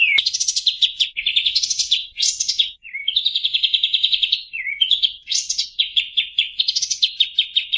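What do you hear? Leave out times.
Bird-lure recording of kapas tembak birds calling noisily: fast, high trills broken by sharp rising chirps, the phrases repeating over and over.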